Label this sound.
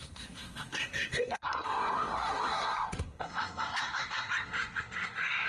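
laughter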